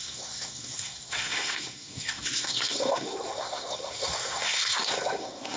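Shallow water in a flooded rice paddy sloshing and trickling in uneven splashes, loudest about four and a half seconds in.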